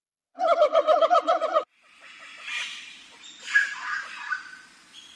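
A monkey's fast chattering call of about ten short, pitched notes, lasting just over a second. Then birds chirp and whistle in a varied mix, with one loud chirp near the middle.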